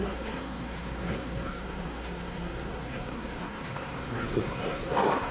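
Steady hum of operating-room equipment with a faint hiss, and a short louder noise about four and a half seconds in.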